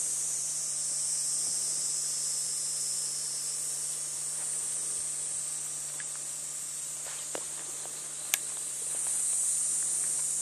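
Steady high-pitched chorus of insects that thins a little midway and swells again near the end. A few light footsteps and clicks come in the second half, one sharper than the rest.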